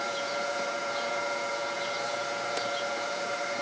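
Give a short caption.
Above-ground pool filter pump running, a steady hum of several held tones.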